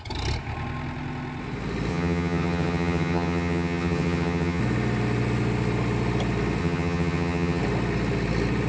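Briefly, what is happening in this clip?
Diesel engines of a Case 770 backhoe loader and a Mahindra Yuvo 415 DI tractor running steadily side by side while the backhoe loads earth.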